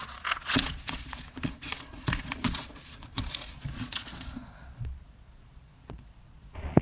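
Thin origami paper crinkling and rustling as a creased, partly folded model is unfolded and flattened by hand. The crinkling dies down about two-thirds of the way through, and a few sharp taps come near the end.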